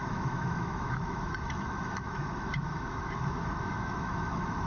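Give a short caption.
A steady mechanical drone heard underwater, with a constant whine running through it and a few faint ticks.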